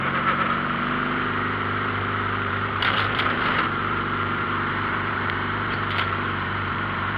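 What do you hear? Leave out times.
Dune buggy's air-cooled VW engine running while driving on a dirt track.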